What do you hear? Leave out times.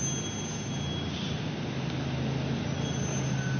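Road traffic in slow, dense stop-and-go: cars and taxis idling and pulling away, their engines wavering in pitch. A city bus draws up alongside.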